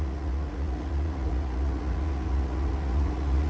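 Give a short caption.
An engine runs with a steady low drone.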